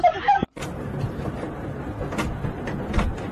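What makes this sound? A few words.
door knob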